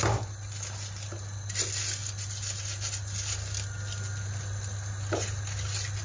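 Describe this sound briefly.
Metal spoon clinking and scraping against a stainless steel pan while chopped onions are stirred in olive oil.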